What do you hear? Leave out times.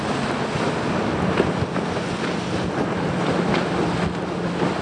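Bass boat's outboard motor running at high speed some way off, a faint hum that sinks slowly in pitch as the boat moves across and away, under heavy wind noise on the microphone.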